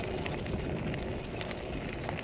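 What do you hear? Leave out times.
Montague Paratrooper Pro mountain bike rolling along a gravel trail.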